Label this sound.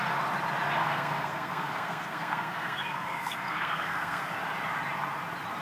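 car engine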